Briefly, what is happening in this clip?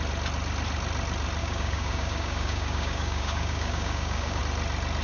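Farm tractor's engine running steadily under way, heard from the operator's seat close to the hood and exhaust.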